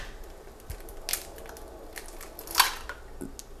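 A hen's egg cracked one-handed: one sharp knock as the egg strikes the countertop at the very start, then a few faint clicks and crackles as the shell is pulled apart over a plastic bowl.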